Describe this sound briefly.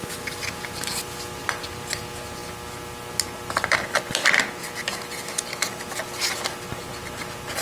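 Scattered clicks, taps and knocks of the plastic air filter housing of a Honda GX31 engine being handled and pressed into place over the carburetor, in irregular clusters. A faint steady hum runs underneath.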